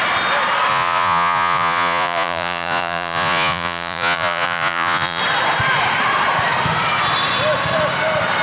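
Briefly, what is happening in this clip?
Busy sports-hall din during a volleyball match: many overlapping voices of players and spectators, with thuds of volleyballs being hit and bouncing, all echoing in a large gym.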